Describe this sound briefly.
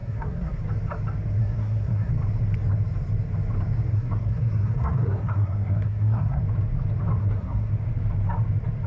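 A vehicle driving along a gravel dirt road: a steady low engine and road rumble, with frequent short knocks and rattles from the rough surface.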